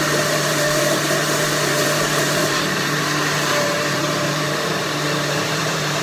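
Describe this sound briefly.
Countertop blender blending a milk-and-berry smoothie. A few knocks first.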